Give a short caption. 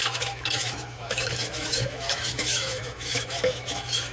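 Metal wire whisk beating curry powder into coconut milk in a slow cooker's glazed stoneware crock: quick, continuous scraping with sharp ticks as the wires strike the pot, over the wet churn of the liquid.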